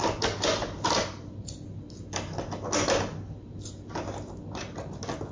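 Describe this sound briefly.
Scissors snipping and clicking at plastic toy packaging: a run of irregular sharp snips.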